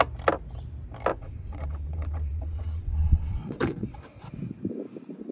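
Hand tools working on a car battery's hardware: a run of sharp, irregular metallic clicks and knocks over a low steady hum that stops about three seconds in.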